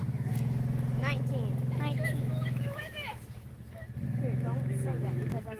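Side-by-side UTV engine given throttle twice in deep mud, each time held at steady high revs for a couple of seconds before dropping back to idle.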